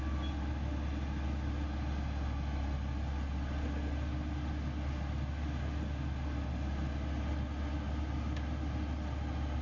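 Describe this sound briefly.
Hamm 3410 padfoot roller's diesel engine running steadily at an even pitch as the roller creeps down the truck's tilted loading bed.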